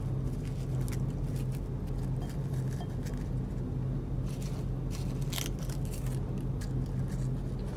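Crisp roasted seaweed sheets crackling faintly as they are handled, with one louder crackle about five and a half seconds in. A steady low hum runs underneath.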